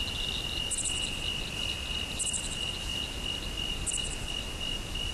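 A faint insect trill: a steady high-pitched tone that starts to break into pulses near the end, with a short higher chirp three times, about a second and a half apart.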